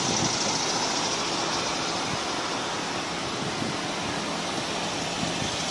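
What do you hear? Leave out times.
Audi A4 2.0T's turbocharged four-cylinder engine idling steadily, under a steady outdoor hiss.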